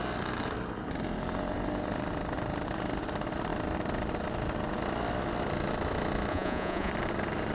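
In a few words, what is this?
motorcycle engine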